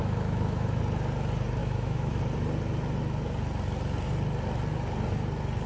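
A motorboat's engine running steadily at an even speed while under way.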